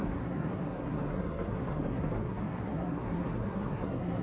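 Loud, steady rumble of heavy machinery, with a faint steady hum running through it.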